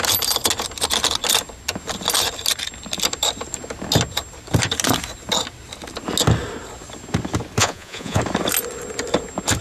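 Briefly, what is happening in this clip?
A bunch of keys on a key ring jangling and clinking as a hand sorts through them and works one into the truck's ignition lock. The clinks are many, quick and irregular, and keep going the whole time.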